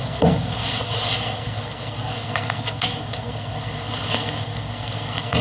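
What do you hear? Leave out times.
Cardboard board-game puzzle pieces being handled and pressed into place on a table: a few light taps and knocks.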